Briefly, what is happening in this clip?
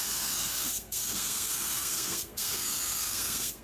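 Gravity-feed spray gun spraying black base coat.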